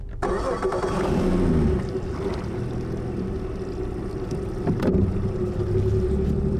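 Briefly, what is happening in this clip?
Suzuki DF250 V6 four-stroke outboard running at idle with a steady low rumble and a faint whine.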